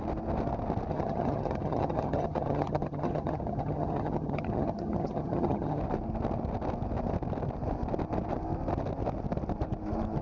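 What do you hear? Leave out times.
Honda S2000's four-cylinder engine heard from the open cockpit during a fast autocross run.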